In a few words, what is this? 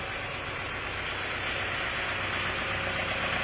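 tractor engine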